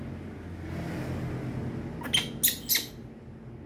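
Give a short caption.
Baby monkeys clambering in plastic laundry baskets: bursts of sharp clicks and rattles as hands and feet grip and knock the plastic, over a steady low hum.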